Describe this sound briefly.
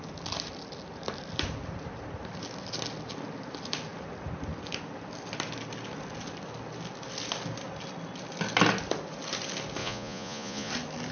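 Clear plastic wrapping crinkling and crackling as it is cut with scissors and pulled off a cardboard carton, in irregular rustles and snips.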